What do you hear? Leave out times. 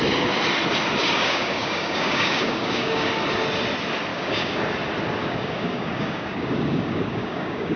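Jet engines of a wide-body twin-engine airliner on landing approach: a steady rumbling roar with faint, slowly falling whine tones.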